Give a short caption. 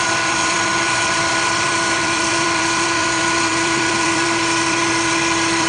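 Metal lathe running, taking a light cut with a carbide insert on a stainless steel spindle shaft held on a live centre.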